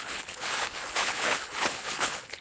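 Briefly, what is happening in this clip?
Rustling and crinkling handling noise close to the microphone.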